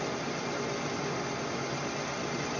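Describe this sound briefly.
Metal lathe running steadily as a carbide insert turns down a steel shaft, a constant machine hum with a faint whine above it.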